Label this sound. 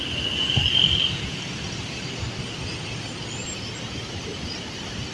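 insect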